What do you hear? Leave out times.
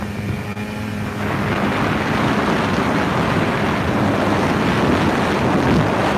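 Snowmobile engine running along a trail, its pitch rising and falling with the throttle.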